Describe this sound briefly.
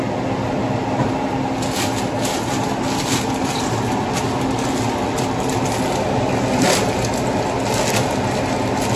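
Chicken frying in oil in a pan on a gas stove, a steady sizzle with faint crackles.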